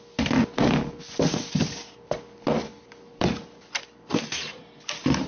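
Plastic drone gear and boxes being handled and set down on a wooden table: a string of about a dozen knocks and clacks, with a brief rustle about a second in.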